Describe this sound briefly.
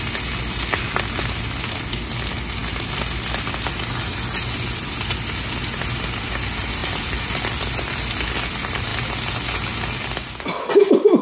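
Ribeye steaks searing in hot bacon grease in an enameled cast-iron skillet.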